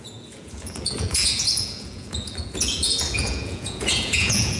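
Athletic shoes squeaking on an indoor court floor as handball players run and cut, repeated short high squeaks from about a second in. Underneath are dull thuds of footfalls and a handball bouncing.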